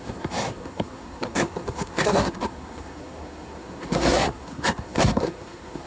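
Short, irregular scrapes and clicks, with two busier clusters about two and four seconds in and the loudest near five seconds, as a racket string is pulled taut to about 45 pounds with an EasyStringer manual tension head.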